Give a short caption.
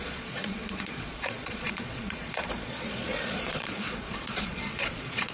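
Irregular small clicks and knocks, a few of them sharper, over a faint steady hum.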